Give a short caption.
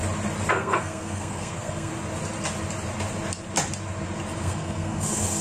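Stainless-steel pots and bowls clinking and knocking now and then over a steady hum.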